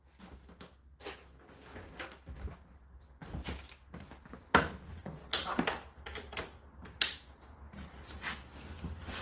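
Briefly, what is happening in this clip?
Clothes being put by hand into a tumble dryer drum.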